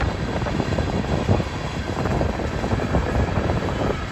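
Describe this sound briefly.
Freight cars of a long mixed freight train rolling past: tank cars, covered hoppers and boxcars, wheels clattering over the rail joints.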